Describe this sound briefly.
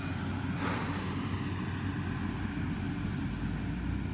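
Yanmar 850 combine harvester's diesel engine running steadily as a constant low drone while it harvests rice.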